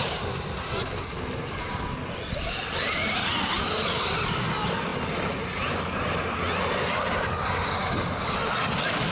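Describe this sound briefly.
Traxxas X-Maxx electric RC monster truck driving over grass. Its brushless motor and drivetrain whine, rising and falling in pitch with the throttle.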